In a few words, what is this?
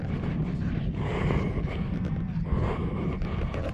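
seal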